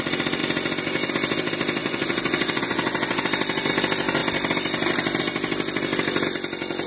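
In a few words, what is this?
moped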